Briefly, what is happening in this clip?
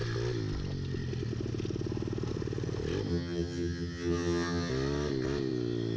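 Dirt bike engine being ridden, revving up and falling back over and over.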